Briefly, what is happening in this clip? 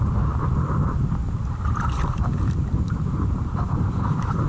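Lake water sloshing and churning around a wader's legs as he moves through it, with wind buffeting the microphone.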